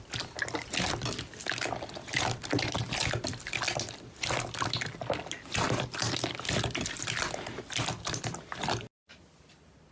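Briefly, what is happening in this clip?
Slime being kneaded and squeezed by hand, a dense run of sticky clicks and crackling pops.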